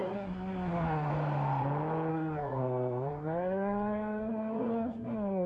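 Rally car engine revving hard through a corner: the engine note drops about halfway through, climbs again, and falls away near the end.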